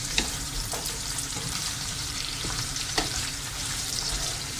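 Sliced bell peppers, carrots and onions sizzling in hot oil in a frying pan while being stirred and turned with a wooden spoon. The spoon knocks lightly against the pan a few times.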